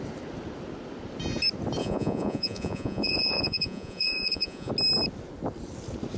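Handheld metal-detecting pinpointer probed through a pile of dug beach sand. It gives a few short chirps, then three longer beeps about a second apart as it closes in on a buried coin, with the rustle and scrape of the sand being worked by hand underneath.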